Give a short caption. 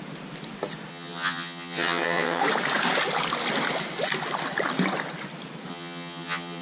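Kayak paddle strokes splashing in calm water, in two spells.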